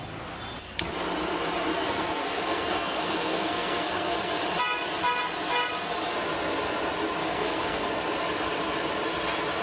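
Steady street traffic noise with a few short vehicle-horn toots about halfway through.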